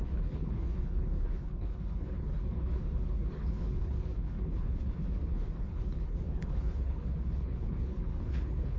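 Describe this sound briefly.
Cabin noise of an Airbus A319 taxiing: a steady low rumble from the engines and airframe at low taxi thrust, with a faint steady hum.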